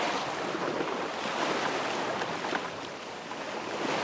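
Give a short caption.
Sea waves washing onto a shore, a steady rush that swells and ebbs, with some wind.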